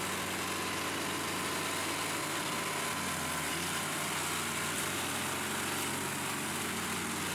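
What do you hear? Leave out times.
Engines of tracked rice-field machines, a small tracked rice hauler and a combine harvester, running steadily as they crawl through deep mud; the engine note shifts up and down a few times with the load.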